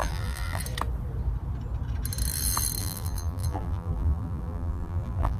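Fishing tackle being handled, a spinning reel's mechanism clicking: a few separate sharp clicks, with a short rattling hiss about two seconds in.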